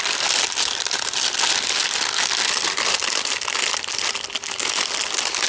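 Crinkling and rustling of a small black packaging bag and the folded softbox diffuser inside it as they are handled and opened, a continuous run of small crackles.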